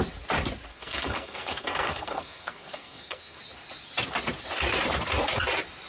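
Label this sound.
insects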